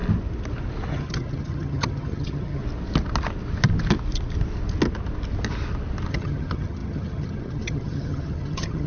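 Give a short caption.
A steady low rumble of wind and waves at sea around a boat, with scattered clicks and knocks of someone eating.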